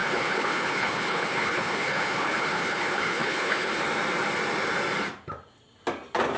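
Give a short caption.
Handheld gas soldering torch burning on a copper pipe joint.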